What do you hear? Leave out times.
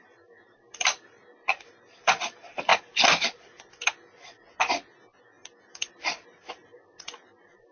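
Sparse, irregular clicks of a computer keyboard, a couple of dozen spread unevenly with short pauses between them, over a faint steady electrical hum.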